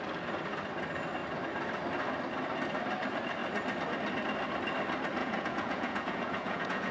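Vekoma steel roller coaster train running along its track: a steady rolling rumble with rattling, growing slightly louder.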